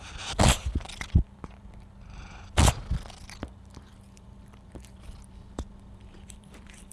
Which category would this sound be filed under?
Sound effects > Animals